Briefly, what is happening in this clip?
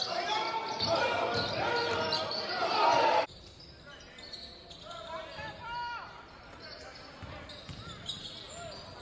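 Basketball game sound in a gym: a ball dribbling on the hardwood court amid voices echoing in the hall, in a run of separately cut clips.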